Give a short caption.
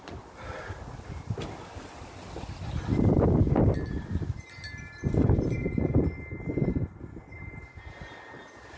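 A man breathing hard in repeated loud gusts while doing a fast set of pull-ups on a wall-mounted bar.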